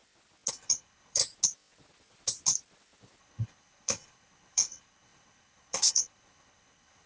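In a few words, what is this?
computer clicks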